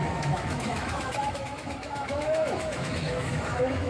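Busy fairground din: people talking over a steady low machine hum, with a fast run of faint high clicks in the first couple of seconds.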